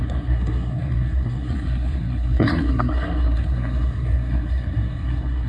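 Low, steady rumble of an idling truck engine, with one sharp knock about two and a half seconds in.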